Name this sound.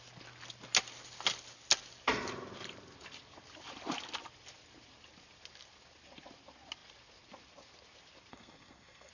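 digging tool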